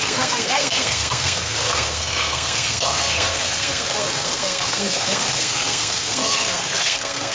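Thaen mittai dough balls sizzling steadily in a large iron kadai of hot oil as a long metal skimmer stirs them, with a few scrapes and clinks of the skimmer against the pan.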